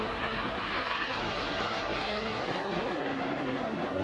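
Formation of BAE Hawk T1 jet trainers flying past overhead, their Rolls-Royce Adour turbofans giving a steady, even rush of jet noise with no rise or fall.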